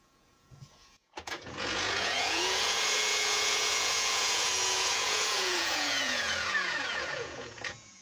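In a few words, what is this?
mitre saw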